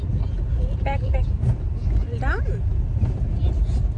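Low, steady road rumble inside the cabin of a moving car, with a few brief snatches of voices.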